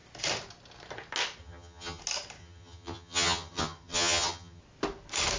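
Olivetti Lettera 25 manual portable typewriter being typed on: a dozen or so sharp keystroke clacks of typebars striking the paper, irregularly spaced and coming faster in the second half.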